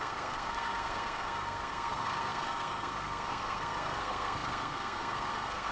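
An engine or motor running steadily: a continuous mechanical drone with a few steady tones, unchanging throughout.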